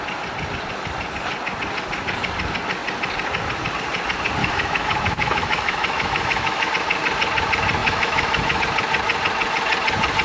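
Engine of a 10¼-inch gauge miniature railway locomotive running with a rapid, regular knocking beat as it draws slowly up to the platform, growing louder as it comes closer.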